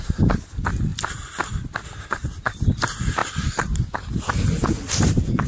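A runner's footsteps: running shoes striking hard ground at a steady pace of about three steps a second. A low rushing noise on the microphone builds near the end.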